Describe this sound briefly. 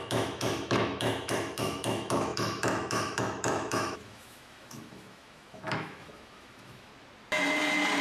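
Drill press running and a spade bit boring into a wooden block, a steady whine.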